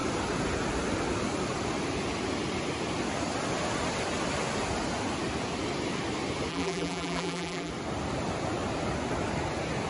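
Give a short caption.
Walupt Creek Falls, a large cascading waterfall, rushing in a loud, steady roar of falling water.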